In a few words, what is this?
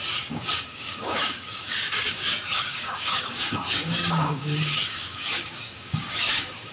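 whiteboard eraser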